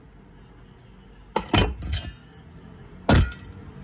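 Sharp knocks of a bolo knife blade striking the hard shell of a mature coconut to split it: two quick blows about one and a half seconds in, a lighter one just after, and the loudest single blow near the end.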